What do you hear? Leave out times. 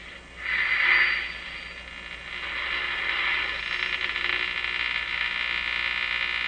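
Stewart Warner R514 tube radio's speaker giving static and hiss as its tuning is moved by a stick.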